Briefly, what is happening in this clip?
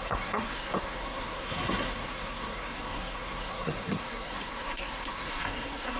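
Scattered clicks, taps and knocks from handling cookware, utensils and food packaging, over a steady background hiss with a faint high insect trill.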